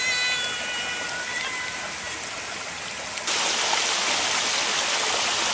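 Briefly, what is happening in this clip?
A cat meowing.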